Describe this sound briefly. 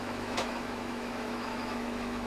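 Steady electric hum of a laboratory freezer running.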